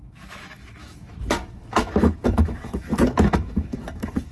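Knocks and clatters of a plywood shelf being handled and set down onto a metal pull-out drawer over a portable gas stove. It starts about a second in and runs as a quick series of separate knocks.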